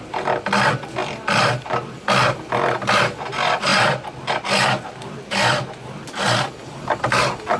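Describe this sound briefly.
Foot-treadled pole lathe turning a small wooden honey dipper.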